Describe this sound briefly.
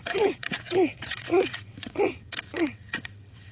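A child's voice making horse-fight noises.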